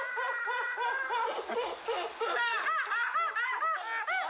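A woman laughing hard and uncontrollably in rapid repeated bursts. At first a long high squeal sits over the laughing; from about half-way the bursts come faster and higher-pitched.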